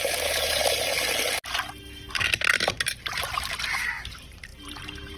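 Water running steadily over sardines being washed, stopping abruptly about one and a half seconds in; then scattered splashes and sloshing as the fish are scrubbed with rock salt and rinsed by hand.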